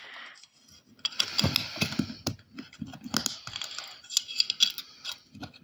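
Fingers handling and prying at a small clear plastic battery box and its wires: irregular plastic clicks, taps and scraping.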